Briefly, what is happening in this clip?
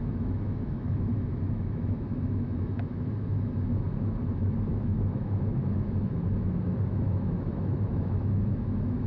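Steady drone of a tow plane's engine heard from inside a glider cockpit on aerotow, over a constant rush of air around the canopy.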